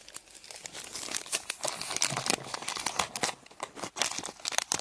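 Crinkly plastic blind bag being handled and torn open by hand: a run of sharp crackles and rips, sparse at first and busier from about two seconds in.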